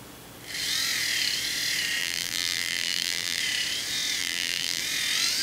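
The small DC motor of a toy bubble shooter's peristaltic pump starts about a second in and runs with a high whine that wavers up and down in pitch. It is on low voltage from a variable bench power supply, below 3 volts.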